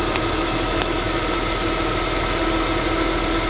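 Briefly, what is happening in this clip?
Porsche 986 Boxster's flat-six engine idling steadily with the engine bay open, its accessory belt and pulleys turning, with no unusual noises: the engine runs clean.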